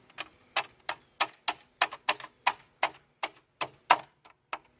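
Aftermarket plastic hubcap being knocked onto a car wheel by hand around its rim, a quick run of sharp plastic knocks about three a second as its retaining ring seats on the wheel.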